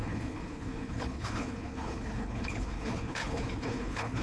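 JCB 4CX backhoe loader's diesel engine running steadily, with a handful of short sharp clicks and rattles over it in the middle few seconds.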